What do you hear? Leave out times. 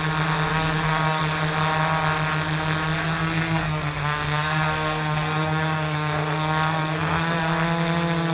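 H4 680 multirotor drone's motors and balanced propellers running in a hover, a steady buzzing drone with several tones that drift up and down together as the motor speeds adjust.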